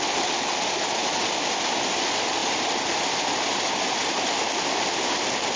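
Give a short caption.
Mountain stream cascading over rocks: a steady rushing of water.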